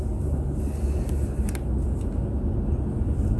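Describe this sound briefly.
Car driving, heard from inside through a dashboard drive recorder.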